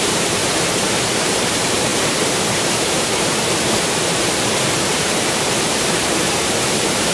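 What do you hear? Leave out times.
A small waterfall, several streams of water pouring over a low stone weir into a churning pool: a steady, even rush of falling water with no change.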